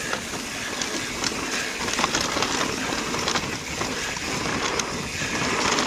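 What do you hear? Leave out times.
Mountain bike rolling fast down a dirt trail: steady tyre noise on dirt and gravel, broken by frequent clicks and rattles from the bike over bumps.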